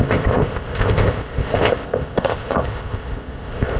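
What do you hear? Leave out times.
Footsteps and scattered knocks as objects are handled in a workshop.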